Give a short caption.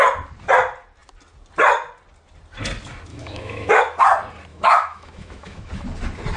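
Dogs, rough collies and an akita, barking at play: a dozen or so sharp barks in quick bursts.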